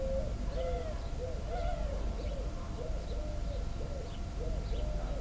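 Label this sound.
dove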